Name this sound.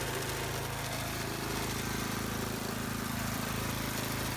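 lawn mower engine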